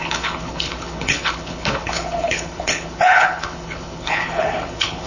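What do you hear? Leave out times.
Eating at a table: a fork clinking and scraping on a plate between bites of rotisserie chicken and salad.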